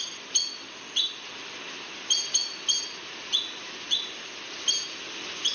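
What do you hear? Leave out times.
Recorded buff-banded rail calls: short, high squeaky notes in quick runs of two to four, repeated without a break over a steady hiss.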